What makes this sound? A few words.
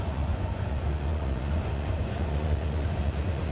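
freight train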